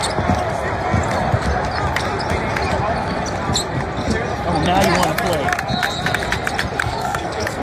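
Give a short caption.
Basketball game sound in a large gym: a ball dribbled on a hardwood court among players' and spectators' voices, with sharp strikes throughout. The sound changes abruptly several times as the footage cuts between games.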